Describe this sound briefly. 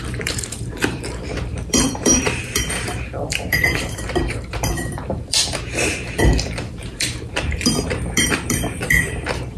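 Fork clinking and scraping on a plate in short, scattered taps while picking at fried fish, with soft chewing in between.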